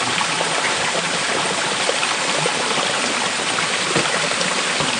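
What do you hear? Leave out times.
Steady rush of water trickling and running over rocks, with a few faint taps.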